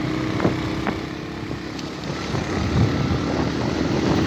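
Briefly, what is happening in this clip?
Motorcycle engine running steadily while riding, its hum climbing slowly in pitch as the bike gathers speed, mixed with wind rushing over the microphone.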